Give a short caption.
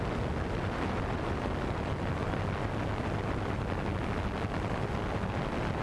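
Vehicle engine running at a steady speed while driving along a dirt road, with wind buffeting the microphone.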